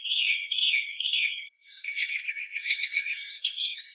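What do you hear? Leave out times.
Several songbirds singing and calling: quick chirps, trills and short whistled phrases. A faint, steady, rapidly pulsing high note runs behind them.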